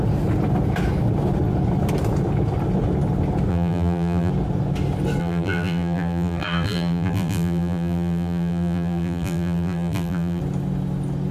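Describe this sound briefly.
Kitchen sounds at the stove while an egg fries: a glass jar and utensils clink and tap against the counter and pan now and then, over a steady low hum.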